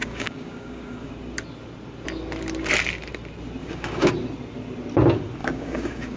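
Irregular light knocks, taps and rustles of household objects being handled, about eight separate bumps, the loudest about five seconds in.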